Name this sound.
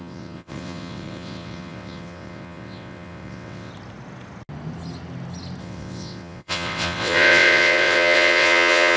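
train horn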